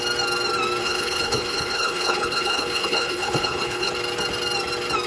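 Stand mixer motor running fast with a dough hook in a small batch of dry dough, a steady high whine that dips briefly in pitch twice. The dough has not yet caught on the hook.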